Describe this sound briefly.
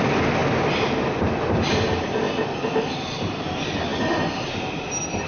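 Bombardier R142 subway car running through a tunnel, heard from inside the car.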